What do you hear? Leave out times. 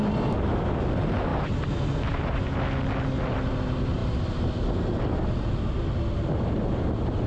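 Kawasaki ZX-6R's inline-four engine under way.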